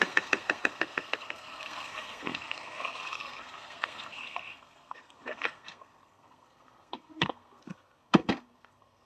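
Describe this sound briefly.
Portable butane cartridge stove's burner hissing under a frying pan of curry.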